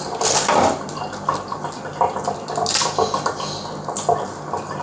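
Raw prawns being peeled with a small knife over a stainless-steel sink: small clicks and wet sounds of shells being worked off, with a sharp clatter about half a second in and smaller ones near 3 s and at the end.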